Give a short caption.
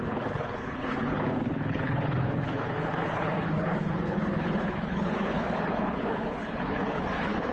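AH-64D Apache attack helicopter flying a display manoeuvre: a loud, continuous drone of its main rotor and twin turboshaft engines.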